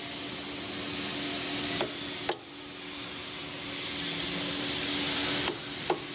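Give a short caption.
Soft-faced mallet tapping repeatedly on a lathe's three-jaw hydraulic chuck: irregular sharp knocks, some in quick pairs, over a steady machine hiss and a low hum.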